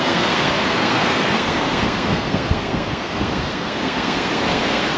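Sea surf washing on a shingle-and-sand beach, a steady rushing noise, with wind buffeting the microphone.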